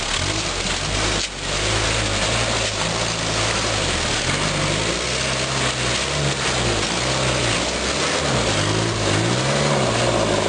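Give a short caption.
Series Land Rover engine pulling through mud, its pitch rising and falling again and again as the driver works the throttle.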